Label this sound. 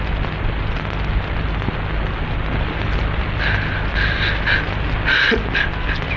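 person crying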